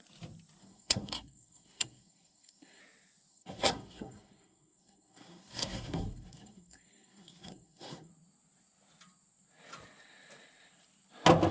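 Hands working a truck's rear wiring harness open: a scatter of separate clicks, knocks and short rustles of wires and plastic loom being pulled and shifted, with a louder knock near the end.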